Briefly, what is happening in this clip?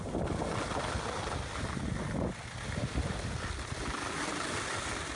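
Strong wind buffeting the microphone of a camera carried by a moving skier.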